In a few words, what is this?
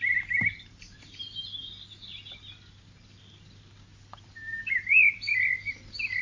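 songbird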